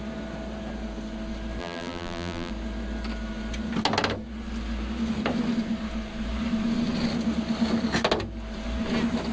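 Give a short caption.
Off-road vehicle's engine running at steady low revs while rock crawling, with a constant low hum.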